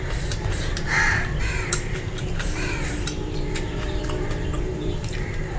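A bird cawing three or four times, faint, over a low steady hum. There are a few soft clicks of eating by hand from a plate and bowl.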